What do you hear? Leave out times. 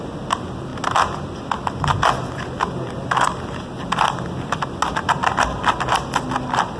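Stickerless plastic 3x3 Rubik's cube being turned by hand.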